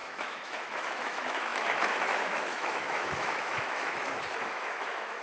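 Audience applauding, swelling over the first couple of seconds and fading away near the end.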